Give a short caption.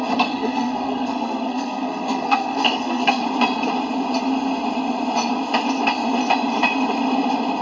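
Freight cars of a mixed manifest train rolling past on the rails: a steady rolling noise of steel wheels on track, broken by irregular sharp clicks and clanks from the wheels passing rail joints.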